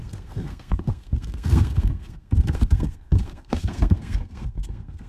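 Framed prints and magazines being rummaged through by hand in a cardboard box: a run of irregular knocks, thumps and scraping, heaviest in the middle.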